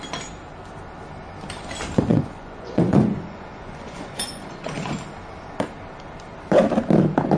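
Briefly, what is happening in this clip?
Scattered knocks and clinks of crimped metal cable lugs and cables being set down and moved on a metal-topped table.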